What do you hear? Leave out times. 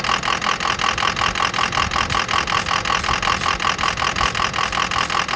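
Vehicle engine idling steadily, with a fast, even pulse.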